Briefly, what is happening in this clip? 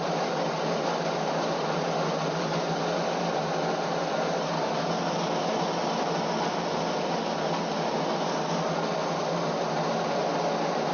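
Diesel injection pump test bench running steadily, driving an Isuzu 4JB1 injection pump during calibration: a constant mechanical running noise with a steady hum.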